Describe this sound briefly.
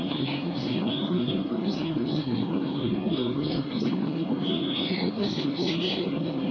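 Small birds chirping: many short, high calls, often overlapping, over a steady low hum.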